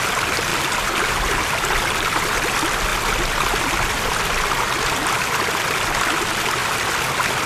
Guanxi Township, Hsinchu County - The sound of water
The sound of water, Binaural recording, Zoom H6+ Soundman OKM II